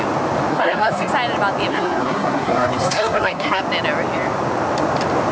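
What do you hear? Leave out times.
Steady airliner cabin noise, with short rustles and clicks of amenity-kit packaging being opened and handled.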